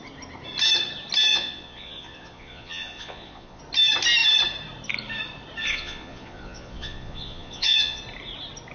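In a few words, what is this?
bird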